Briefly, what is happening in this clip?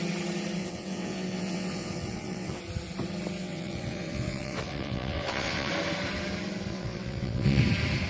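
Quadcopter built on an F450 frame with DJI Phantom 1 parts, hovering: its four electric motors and propellers give a steady buzzing hum.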